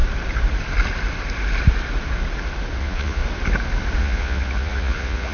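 Sea water splashing and hissing against a kayak's hull as it moves through light chop, over a low rumble of wind on the microphone. There is one short low knock about one and a half seconds in.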